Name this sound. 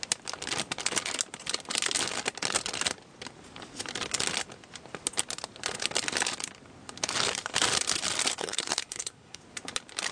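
plastic bag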